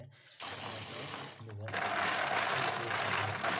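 Tap water running into a plastic basin of snails being rinsed, splashing. It starts about half a second in and grows louder from about two seconds in.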